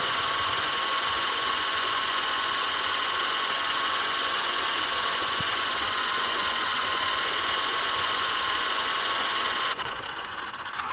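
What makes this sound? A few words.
RC car motor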